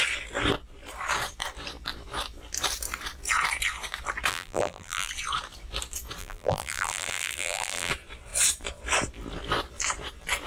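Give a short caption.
Close-miked biting and crunching of frosted frozen ice broken from a molded block of small ice balls: sharp cracks and crackling chews throughout.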